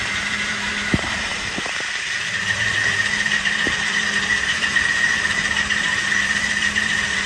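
Simulated diesel engine sound from the sound decoders of a pair of N-scale Kato GE AC4400CW model locomotives, running steadily with a constant hum and a higher whine, and a few light clicks in the first half.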